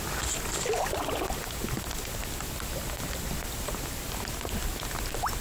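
Canoe being paddled: scattered light clicks, drips and small knocks of the paddles in the water and against the hull.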